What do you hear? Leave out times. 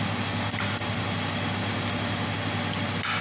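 A few small clicks and taps of a pump motor's run capacitor and its wire connectors being handled and fitted onto the motor's terminals, over a steady low hum.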